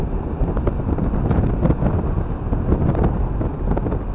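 In-cabin road noise of a Toyota driving on a rough, unpaved mountain road: a steady low rumble from the tyres and engine, with small scattered knocks.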